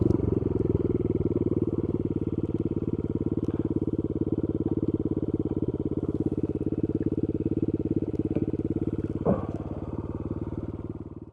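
Honda Monkey Z50J's small four-stroke single-cylinder engine idling with a steady, rapid putter. A brief clunk about nine seconds in, then the sound fades out near the end.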